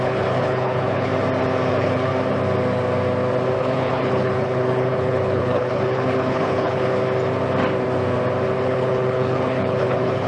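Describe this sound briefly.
Hitachi Kiesel KMC520 high-reach demolition excavator running steadily, its engine and hydraulics giving a constant hum with a steady whine. A few short knocks come through.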